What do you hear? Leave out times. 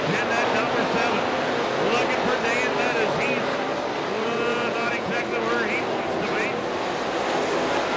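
A pack of Econo Bomber dirt-track race cars running at racing speed under green. The engines swell and ease as the field comes around the track past the stands.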